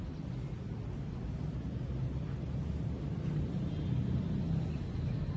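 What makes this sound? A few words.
wind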